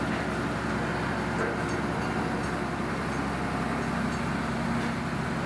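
Diesel engine of a truck-mounted concrete boom pump running steadily with a low hum.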